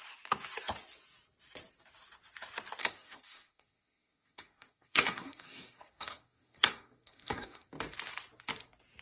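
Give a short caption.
Paper rustling and shuffling as printed photo cards and paper scraps are handled and sorted by hand.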